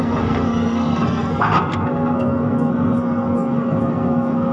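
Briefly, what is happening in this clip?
Volvo 210 excavator's diesel engine running steadily under load as the bucket swings back from the dump truck and digs into the soil pile.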